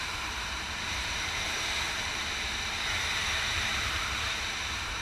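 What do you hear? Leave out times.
Steady rush of wind over the camera's microphone during a parachute descent under an open canopy, with low buffeting rumble that swells a few times.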